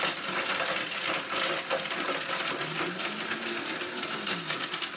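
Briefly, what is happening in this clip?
Vitamix blender running at high speed, grinding almonds with garlic and pecorino, the hard pieces clattering and rattling against the jar.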